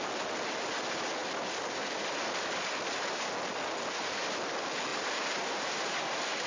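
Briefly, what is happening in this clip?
Train running along the track: a steady, even noise of wheels on rail that keeps up without a break.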